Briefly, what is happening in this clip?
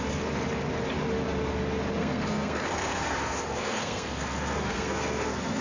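Volvo excavator's diesel engine running under load, with a hydraulic whine that comes and goes as the boom and bucket work. The bucket breaks into a brick and concrete wall.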